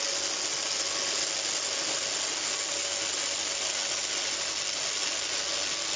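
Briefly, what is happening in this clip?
Handheld laser welder running a weld bead on stainless steel, with the beam wobbling at 50 Hz: a steady hissing crackle from the weld and its spatter, with a faint steady hum underneath.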